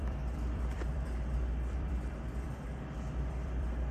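Room tone: a steady low rumble with a faint click about a second in.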